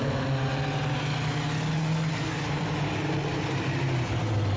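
Claimer-class stock cars racing on a short oval, several engines running hard at once. The engine pitch drifts up and down as the cars go through the turn and down the straight.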